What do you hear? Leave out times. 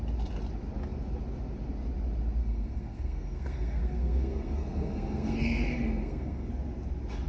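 Car moving slowly, heard from inside the cabin.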